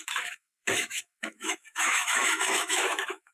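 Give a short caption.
Flat metal spatula scraping and stirring crab and potato curry around a metal kadai: a fast, irregular run of short scrapes and clanks with brief gaps between strokes. The crab is being fried in the masala before the water goes in.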